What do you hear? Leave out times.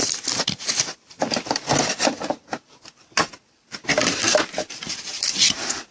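A trading card and plastic card holders being handled on a table: rustling and scraping in short, irregular bursts.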